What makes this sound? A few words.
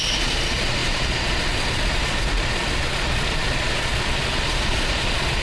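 background noise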